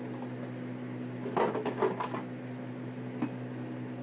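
Dishes and kitchen containers clattering as they are handled and set down: a short burst of knocks and rattles around the middle and a single click a little later, over a steady low hum.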